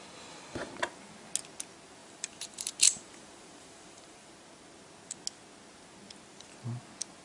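Scattered light metallic clicks and scrapes of a key being worked in a brass Union round lock cylinder, with the loudest cluster about two and a half seconds in.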